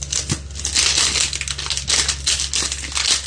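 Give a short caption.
Foil wrapper of a football trading card pack crinkling in the hands as it is worked and torn open, a dense run of irregular crackles.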